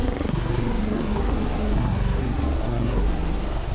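Steady low hum with faint, slowly shifting sustained tones from an old film's soundtrack, heard between lines of narration.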